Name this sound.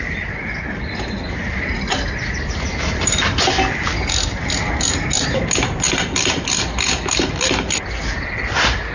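ratchet wrench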